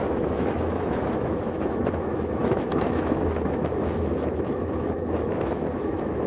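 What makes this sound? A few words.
wind noise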